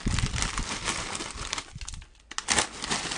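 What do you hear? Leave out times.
Crinkling of a Sun Chips bag as it is pulled open.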